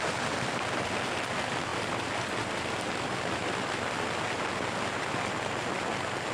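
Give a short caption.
Rotating overhead sprinklers spraying water over rows of chili plants: a steady hiss of spray and falling drops on the leaves and plastic mulch, with a few brief sharp ticks.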